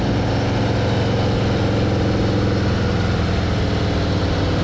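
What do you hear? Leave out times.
An engine running continuously, its speed dipping and rising again a few times.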